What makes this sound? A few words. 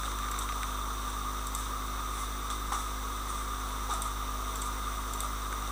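computer mouse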